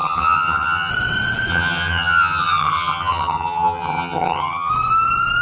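Fire department ambulance's siren on a slow wail: a loud tone climbs for about two seconds, slides down over the next two and a half, then climbs again near the end.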